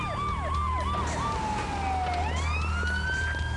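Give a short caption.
Several police car sirens sounding together.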